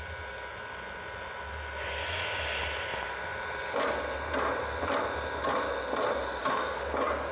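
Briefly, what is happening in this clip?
Lionel Legacy O-gauge model of Strasburg #90, a Baldwin 2-10-0 steam locomotive, with its onboard sound system playing steam sounds over a low hum.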